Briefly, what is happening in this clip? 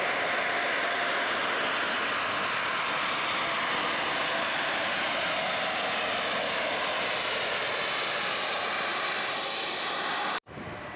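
Jet engines of a Boeing 787 Dreamliner running loud as the airliner passes close by: a dense rushing noise with a faint whine.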